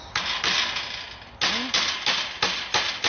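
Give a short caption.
Hand hammering on a wooden frame: two blows.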